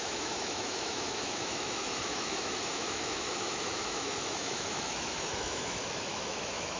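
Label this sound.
spillway water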